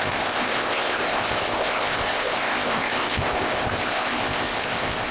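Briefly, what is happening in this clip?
Small river flowing: a steady rush of running water.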